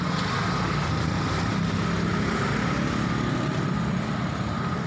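Steady roadside traffic noise, with a motor vehicle engine running close by.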